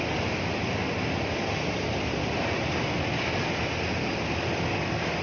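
Steady rushing noise of river water flowing past a concrete sluice wall, even and unbroken.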